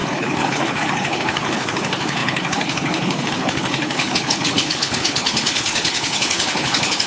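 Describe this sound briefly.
Engine-driven tilting-drum concrete mixer running steadily as it mixes a batch for a concrete roof slab, a continuous loud mechanical din with no break.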